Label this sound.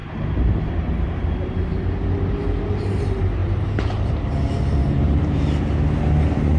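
vehicle engine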